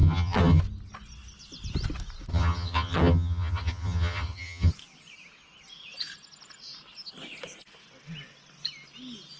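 Two dull, heavy thunks about two and a half seconds apart, then quiet with birds chirping.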